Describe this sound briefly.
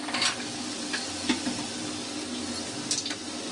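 Diced vegetables frying with a steady sizzle in a nonstick pan on a gas stove, with scattered sharp clicks and knocks against the pan.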